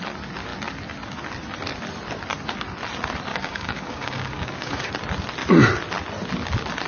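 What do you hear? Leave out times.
Light rain pattering on a wet street, a steady hiss dotted with small drip ticks.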